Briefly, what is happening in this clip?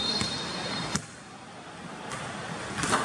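Basketball bouncing and hitting on a hardwood gym floor during one-on-one play: sharp thuds at uneven intervals over a steady background hiss.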